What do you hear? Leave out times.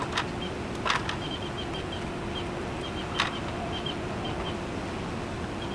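Short high chirps at one steady pitch, repeated in quick runs, over a steady background.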